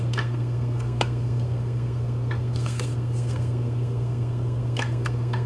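Scattered light clicks from handling a power wheelchair's joystick and an RC transmitter, over a steady low hum.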